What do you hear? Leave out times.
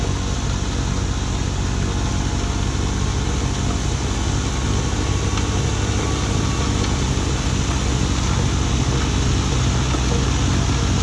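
Kubota B2601 compact tractor's three-cylinder diesel engine running steadily under load, with the front-mounted snowblower throwing snow; it grows slowly louder as the tractor approaches.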